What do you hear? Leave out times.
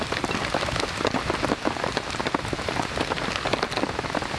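Heavy rain falling steadily: a dense, even hiss of countless small drop impacts that holds unchanged throughout.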